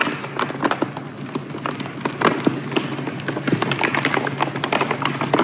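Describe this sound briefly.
Paint layer of a large painted textile banner crackling as the banner is rolled on its roll.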